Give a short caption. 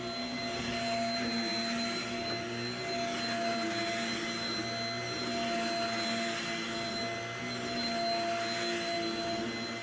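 Corded upright vacuum cleaner running on carpet: a steady motor whine over rushing air that swells and fades as it is pushed back and forth.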